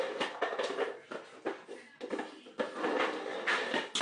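Red plastic cereal bowl scraping and clattering across a hard kitchen floor as a boxer puppy shoves it with her paws, with many irregular sharp knocks; it stops near the end.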